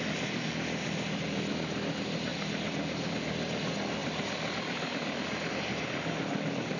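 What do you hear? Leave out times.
Bell UH-1H Iroquois (Huey) helicopter running on the ground, its turboshaft engine and two-blade main rotor turning at a steady, unchanging pitch and level.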